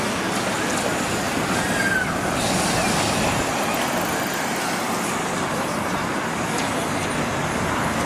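Steady road traffic noise from passing cars, with a short high chirp about one and a half seconds in.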